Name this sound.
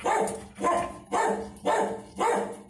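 dog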